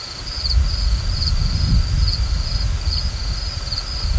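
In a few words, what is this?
insects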